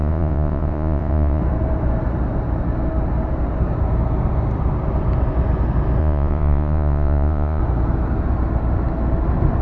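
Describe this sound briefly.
Truck driving: steady engine and road rumble with a constant whine.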